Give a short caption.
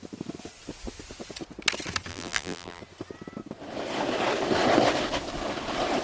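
Skis scraping and hissing over packed snow, with wind buffeting the microphone in uneven surges and a few sharp clicks.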